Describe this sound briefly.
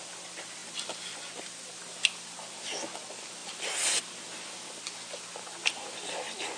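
A person eating, close-miked by a clip-on mic: wet chewing and mouth noises while biting into a dumpling and spoonfuls of kimchi fried rice, with scattered light clicks of chopsticks and a plastic spoon against a bowl.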